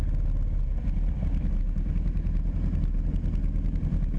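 Kawasaki Brute Force 750 ATV's V-twin engine running close up, a loud, steady low drone that turns choppier and more pulsing about half a second in.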